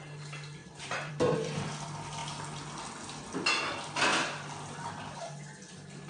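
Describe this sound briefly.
Kitchen clatter of dishes and utensils: bowls, plates and spoons clinking and knocking.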